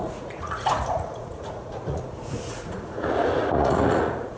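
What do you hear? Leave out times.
Kitchen handling sounds: a glass bowl set down on the countertop and wet lettuce leaves handled in a plastic bowl, with water dripping.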